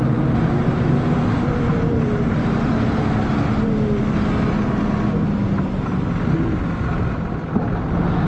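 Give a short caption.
John Deere 6155R tractor's six-cylinder diesel engine running steadily under load while pushing snow with a front-mounted plow. A whine rises and falls in slow arcs several times as the engine and drive speed change.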